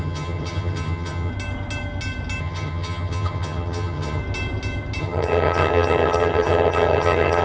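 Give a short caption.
Norfolk Southern diesel locomotive horn sounding the grade-crossing signal, two long blasts, a short one and a long one, as the train approaches. Under it the locomotives' diesel engines grow steadily louder.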